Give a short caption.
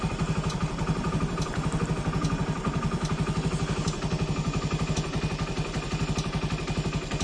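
A vehicle engine running steadily with an even, rapid beat.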